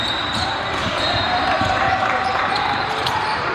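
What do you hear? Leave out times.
Basketball game sound in a large gym: a ball bouncing on the hardwood court, with a steady hubbub of players' and spectators' voices echoing through the hall.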